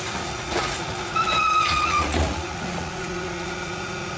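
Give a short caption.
Diesel engine of a Mack rear-loader garbage truck running at raised speed to drive the McNeilus packer hydraulics.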